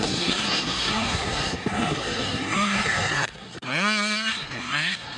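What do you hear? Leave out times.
Youth motocross bikes racing, engines revving up and down, the pitch rising and falling repeatedly as the riders accelerate and back off.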